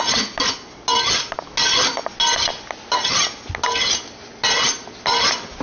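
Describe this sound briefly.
Chef's knife being steeled.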